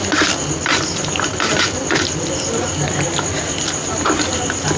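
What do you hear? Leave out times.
Fingers mixing rice and potato curry in a steel bowl: soft, irregular wet squishes and clicks. A steady high cricket trill runs behind them.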